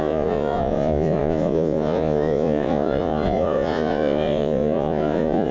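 Crowd of spectators talking and shouting over one another, a steady babble of many voices in a large hall.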